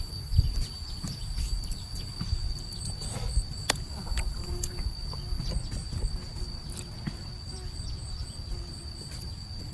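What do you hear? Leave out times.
Crickets: one continuous high-pitched trill, with fainter higher chirping over it and a few scattered clicks and knocks.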